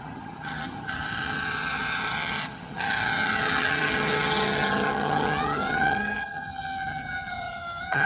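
A sustained pitched sound: a steady chord-like drone swells, then a siren-like tone rises steeply and slides slowly down in pitch, cutting off abruptly with a click near the end.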